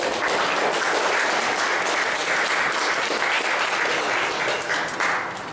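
Audience applauding, starting under half a second in and dying away about a second before the end.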